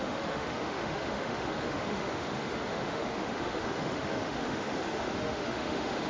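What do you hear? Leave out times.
Mountain river rushing over boulders: a steady, loud noise of fast-flowing water.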